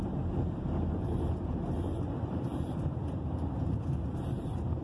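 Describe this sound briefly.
Truck engine running steadily at highway cruising speed, heard from inside the cab along with road noise.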